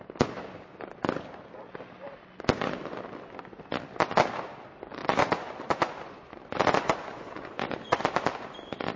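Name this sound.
fireworks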